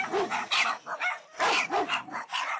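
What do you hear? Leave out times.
Several dogs barking in rapid volleys.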